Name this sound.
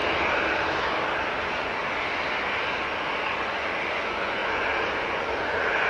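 jet airliner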